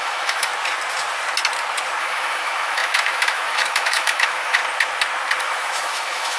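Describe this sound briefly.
Irregular small clicks and ticks of a screwdriver backing screws out of an Epson R3000 printer's plastic rear casing, with a few clicks as the loose screws are set down on a wooden desk.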